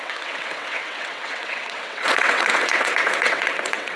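Audience applauding, with a run of louder, sharp individual claps standing out over the general clapping about halfway through, before it dies away at the end.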